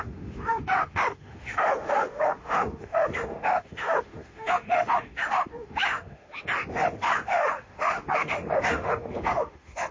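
American Pit Bull Terriers barking in quick runs of about three or four barks a second, with a couple of brief lulls.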